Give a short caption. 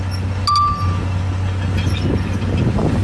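Heavy diesel construction machinery running: a steady low engine drone that grows louder.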